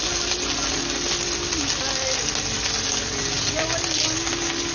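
Whole shallots, green chillies and fresh curry leaves sizzling steadily in hot groundnut oil in a frying pan, as the curry leaves are dropped in.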